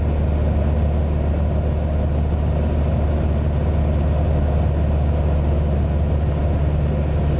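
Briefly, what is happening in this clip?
Socata TB10 Tobago's four-cylinder Lycoming engine and propeller droning steadily, heard from inside the cockpit on landing approach.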